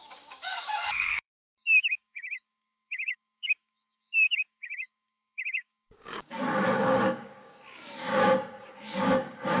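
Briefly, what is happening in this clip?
Chickens calling: loud, harsh crowing-like calls.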